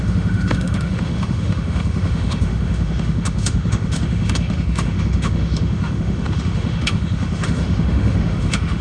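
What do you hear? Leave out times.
Eating sounds.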